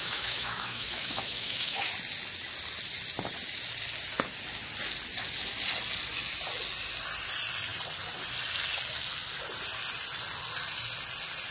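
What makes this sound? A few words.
hose spray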